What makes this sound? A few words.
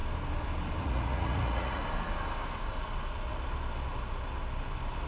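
traffic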